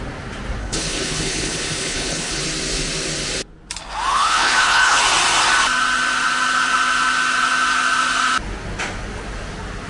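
Hair dryer running: a steady rush of air with a low hum that breaks off suddenly, then the motor starting again with a whine that rises and levels off into a steady high whine over the rush of air, before shutting off near the end.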